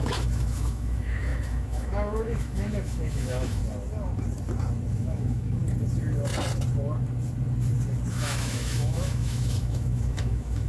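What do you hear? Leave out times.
Soft handling noises of thick chenille upholstery fabric being smoothed and folded over on a cutting mat, with a few light knocks, over a steady low hum.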